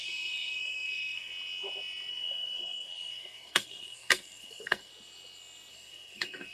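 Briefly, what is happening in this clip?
486 IBM PC330 desktop powering up: its drive and fan spin up as a rising whine that settles into a steady high whine over a low hum.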